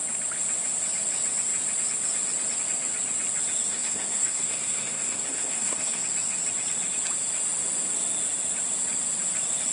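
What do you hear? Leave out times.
Steady, high-pitched chorus of insects shrilling without a break, with a few faint short chirps scattered over it.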